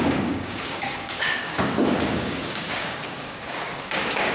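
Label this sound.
body movement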